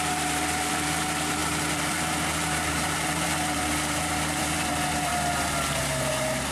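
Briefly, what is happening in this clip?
Diesel engine of a Yanmar tractor on steel cage wheels running under load as it churns through paddy mud.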